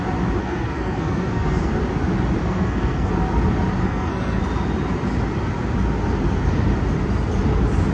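Long Island Rail Road electric multiple-unit commuter train running with a steady rumble.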